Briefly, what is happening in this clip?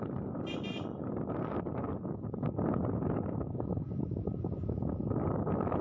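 Wind rushing over the microphone with road noise from a moving motorcycle.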